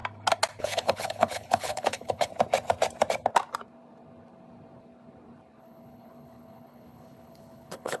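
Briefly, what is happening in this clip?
Hands preparing food on a wooden cutting board: scattered taps and scrapes.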